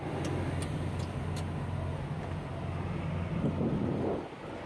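Heavy diesel truck engine idling with a steady, even low hum, and a few light ticks over it.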